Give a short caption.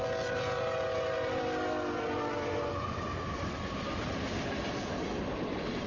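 Freight train led by an ES44AC GEVO locomotive sounding its horn in repeated blasts for a grade crossing.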